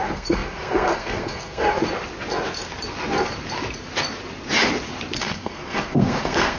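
A dog whining in short, repeated whimpers, roughly one a second, with one louder, lower sound about six seconds in.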